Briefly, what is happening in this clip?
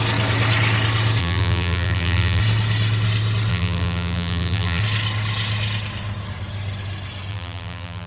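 Class 52 'Western' diesel-hydraulic locomotive D1062 working under power, its twin Maybach diesel engines giving a deep, steady note.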